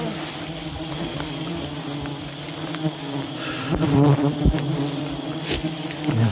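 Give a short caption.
Bees buzzing close by in a steady hum, with footsteps crunching through dry leaf litter and twigs snapping.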